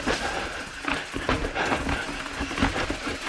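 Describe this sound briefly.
Mountain bike riding over rough trail: wind buffeting the microphone and tyre noise, with frequent sharp knocks and rattles from the bike over bumps.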